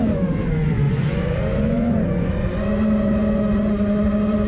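FPV racing quadcopter's motors whining as it flies. The pitch dips about a second in as the throttle eases, rises again, and holds steady, over low wind rumble on the onboard microphone.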